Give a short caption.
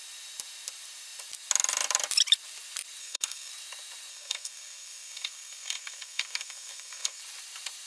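Hammer beating on a brake caliper that is being forced over a new brake rotor.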